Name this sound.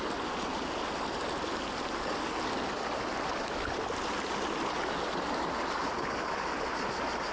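river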